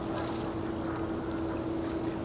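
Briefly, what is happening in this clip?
Steady low hum of ship machinery carrying across the water, one steady tone over a low rumble, with a few short bird calls over it.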